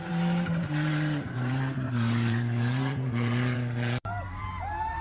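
Small car's engine running hard at high revs as the car drives on a flat, torn front tyre, its pitch dipping briefly about one and a half seconds in. It cuts off sharply about four seconds in, and people's voices follow.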